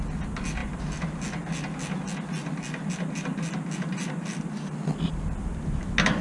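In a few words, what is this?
hand tools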